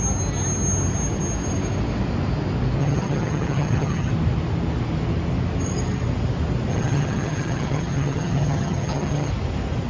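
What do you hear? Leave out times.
Busy city road traffic: buses, cars and motorbikes running past in a steady mix of engine and tyre noise.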